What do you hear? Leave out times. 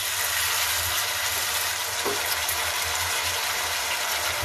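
Star fruit launji, slices in a thick sweet-and-sour masala sauce, sizzling in a frying pan as it cooks down: a steady hiss.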